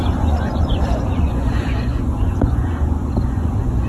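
A single sharp click of a golf club striking the ball on a shot toward the green, about two and a half seconds in, over a steady low rumble.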